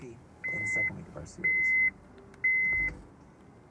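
2009 Honda Pilot's dashboard warning chime beeping with the ignition switched on and the engine off. It is a single high tone, each beep just under half a second long, repeating about once a second.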